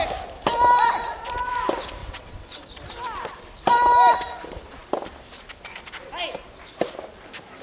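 Soft tennis rally: short sharp pops of rackets hitting the rubber ball, with two loud shouted calls, about a second in and again around four seconds.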